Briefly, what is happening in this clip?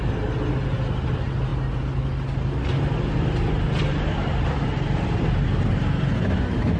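A Tokyu Setagaya Line tram running on its rails.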